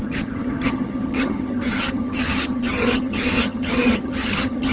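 Hobby RC servos, a Hitec HS-311 among them, whirring through a programmed sequence of quick moves, about two a second. The moves grow longer from about two seconds in, over a steady low hum.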